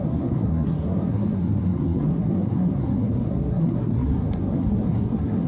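Airbus A320-232 at takeoff thrust, heard from inside the passenger cabin: a steady, heavy low rumble of its IAE V2500 engines and rushing airflow.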